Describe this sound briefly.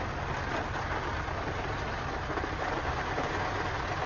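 Hurricane wind and heavy rain: a steady rushing noise with a low rumble underneath, unbroken throughout.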